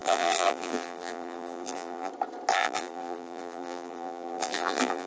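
Light clicks and taps of small parts of an HO-scale model steam locomotive being handled and fitted back together, in three short clusters, over a faint steady hum.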